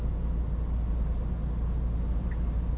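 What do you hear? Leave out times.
Scania S450 truck cruising steadily on a motorway, heard from inside the cab: a continuous low drone from its 13-litre straight-six diesel, mixed with tyre and road noise.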